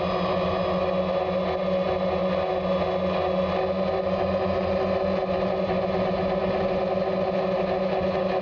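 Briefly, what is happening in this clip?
DJI Phantom quadcopter's electric motors and propellers buzzing steadily in flight, picked up by the GoPro Hero 2 camera mounted on the drone.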